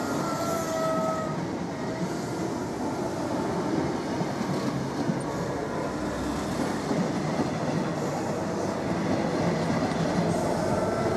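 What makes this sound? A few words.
passenger train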